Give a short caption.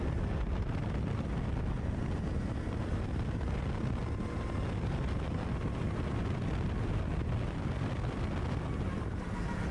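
Go-kart engine running at speed around a track, heard from onboard with a dense rumble of the kart and air noise.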